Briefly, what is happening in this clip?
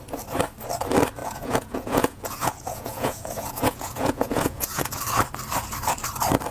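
Close-miked biting and chewing of a block of soft, blue-flavoured freezer frost: a dense, continuous run of crisp crunches.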